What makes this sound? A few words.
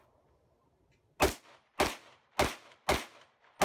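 pistol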